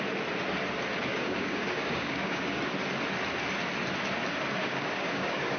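OO gauge model trains running over the layout's track, among them a Hornby A4 locomotive hauling Pullman coaches: a steady sound of wheels on rail and motor.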